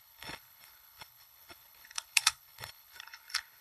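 A few short, light clicks and crinkles from a stiff vinyl decal sheet and its backing being handled and shifted on a craft mat, in a small cluster about two seconds in and a fainter one near the end.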